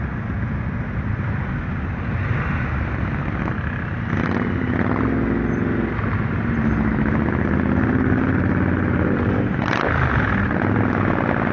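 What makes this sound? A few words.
motorcycle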